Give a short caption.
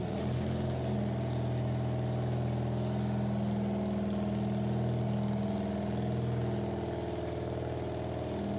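Engine of a custom Cub Cadet 782-based crawler tractor running steadily at low speed as the machine moves.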